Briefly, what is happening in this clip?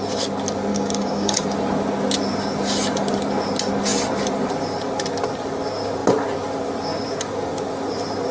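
Potato being peeled with a vegetable peeler: short scraping strokes at irregular intervals.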